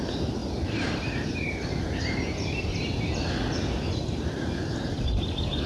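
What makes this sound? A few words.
birds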